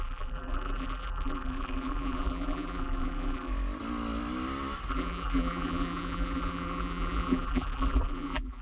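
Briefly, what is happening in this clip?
Enduro dirt bike engine on the trail, its revs rising and falling continually as the throttle is worked, over a heavy low rumble.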